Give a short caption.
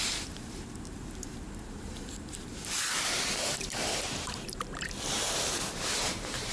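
Water sloshing and splashing in several short bursts.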